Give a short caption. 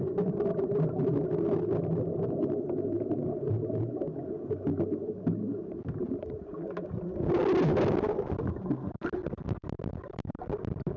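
Muffled rush and churn of river water and air bubbles heard from underwater.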